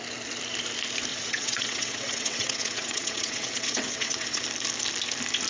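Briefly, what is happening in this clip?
Fish deep-frying in hot oil.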